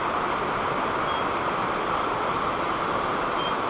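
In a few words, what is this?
river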